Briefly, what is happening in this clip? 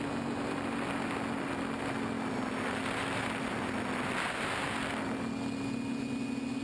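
TBS Discovery multicopter's motors and propellers droning in flight, a steady hum that shifts slightly in pitch, heard from the camera on board.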